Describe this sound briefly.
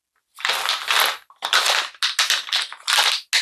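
A stand-up coffee bean pouch crinkling as it is handled and turned over in the hands, in short irregular bursts separated by brief pauses.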